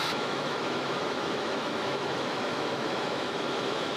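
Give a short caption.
Steady, loud jet-turbine rush and whine of aircraft on a flightline.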